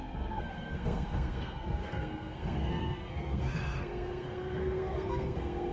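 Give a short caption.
JR East E231-1000 series commuter train heard from inside the car as it gathers speed, with its renewed traction equipment in use. The inverter and traction motors whine in several tones that glide up and down in pitch over the steady rumble of the wheels on the rails.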